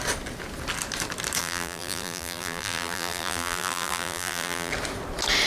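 Wire strippers working the small conductors of shielded audio cable: irregular clicks with crinkling and rustling as the insulation is stripped and the wire handled, with two sharper snaps about a second and a half and three seconds in. A brief bright rattle near the end.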